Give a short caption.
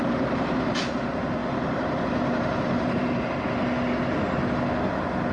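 A Kenworth semi truck's diesel engine running steadily as the tractor-trailer pulls slowly away.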